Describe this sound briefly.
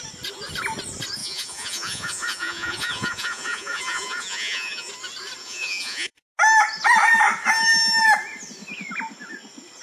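Helmeted guineafowl calling.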